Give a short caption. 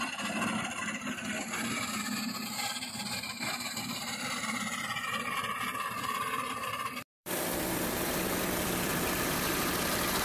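Basant ride-on mower's engine running as it mows grass.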